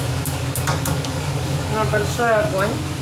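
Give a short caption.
A few light clinks of a metal spoon on a stainless-steel pot over a steady low hum.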